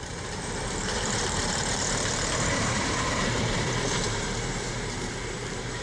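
Engine noise swells to a peak about two and a half seconds in and then slowly fades, with a steady low hum beneath, as of a motor passing by.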